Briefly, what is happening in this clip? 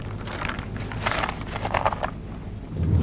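Crinkling and rustling of food packaging as the food is handled, in a few short bursts.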